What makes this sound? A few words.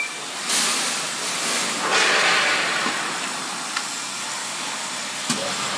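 water pouring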